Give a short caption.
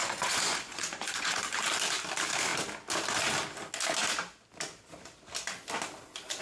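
Clear plastic packaging film crinkling and a cardboard box being handled as a toy tea set is unpacked: a dense, continuous run of crackles and rustles with only brief pauses.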